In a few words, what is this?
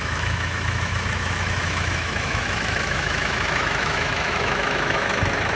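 tractor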